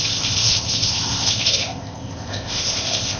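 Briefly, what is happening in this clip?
Garden hose spray nozzle spraying water onto a dog's coat and the wet concrete.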